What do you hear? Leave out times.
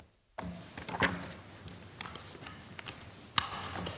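Paper rustling and pages being turned near a microphone, with scattered light knocks on a lectern or desk.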